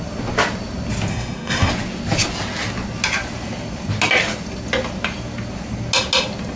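A serving spoon clinking and scraping against a stainless steel pot of stewed red kidney beans, in scattered light knocks, with sharper clanks about four and six seconds in.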